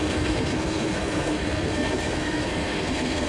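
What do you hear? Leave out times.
BNSF covered grain hopper cars rolling past, a steady unbroken rumble and clatter of steel wheels on the rails.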